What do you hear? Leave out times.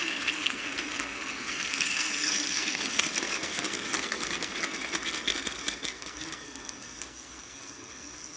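Battery-powered Plarail Thomas toy engine running: its small motor and gears whir with a faint high whine as it pulls a train of plastic freight trucks rattling along plastic track.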